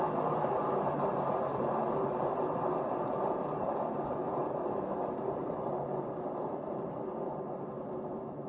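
HomeRight paint turntable spun hard by hand, its bearings giving a steady whirring rush that starts suddenly and slowly fades as the turntable coasts down.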